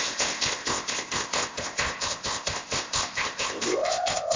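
Slap Chop plunger chopper pumped rapidly against a wooden board, its plastic plunger clacking down about six times a second as it chops meat.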